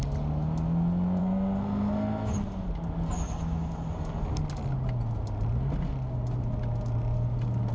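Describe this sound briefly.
Mitsubishi Lancer Evolution X's turbocharged four-cylinder engine heard from inside the cabin at track pace, the revs climbing and falling with the driving. There are two long climbs in pitch.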